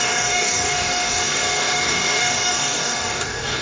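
Steady electrical hum with several thin, high, steady whining tones. It drops a little just after three seconds in, with a faint click.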